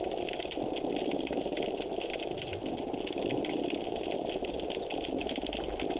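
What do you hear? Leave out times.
Underwater ambience heard through a camera's waterproof housing.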